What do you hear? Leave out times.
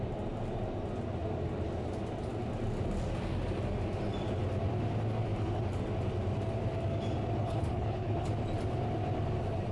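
Scania K230UB bus's five-cylinder diesel engine and drivetrain running under way, heard from inside the bus. It makes a steady low drone.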